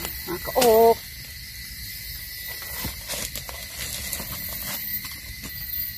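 Rubber boots and a walking stick rustling and crackling through dry leaf litter on the forest floor, with one short hum-like voice sound about a second in.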